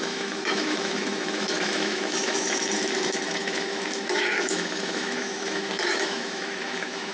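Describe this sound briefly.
Malpua batter deep-frying in hot oil in a kadai.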